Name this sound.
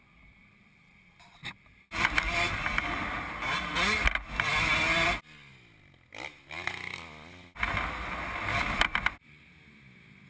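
dirt bike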